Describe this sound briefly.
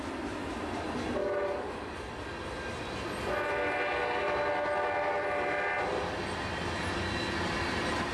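Norfolk Southern freight led by GE Dash 9-40CW diesel locomotives passing close by, engines rumbling, sounding its air horn long, long, short, long: the grade-crossing signal.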